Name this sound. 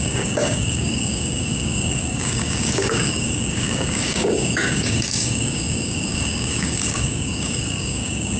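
TV chassis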